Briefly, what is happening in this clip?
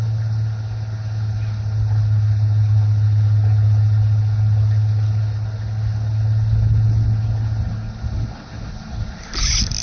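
Small fishing skiff's motor running with a steady low hum as the boat creeps along.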